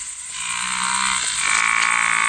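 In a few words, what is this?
animal call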